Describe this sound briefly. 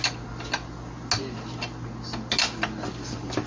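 Metal hand tools working the muffler nuts of a gas brush cutter: a T-handle socket wrench turning and tapping, with about a dozen sharp metal clicks and a few short rasping scrapes as the nuts are loosened.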